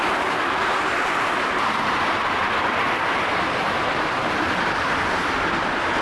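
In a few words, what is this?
traffic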